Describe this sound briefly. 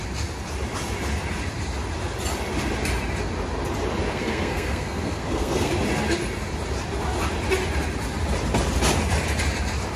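Open-top hopper cars of a freight train rolling past close by: a steady low rumble of wheels on rail with scattered sharp clicks and clanks as the wheels cross rail joints.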